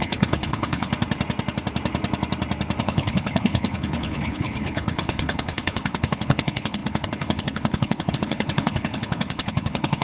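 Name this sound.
boat engine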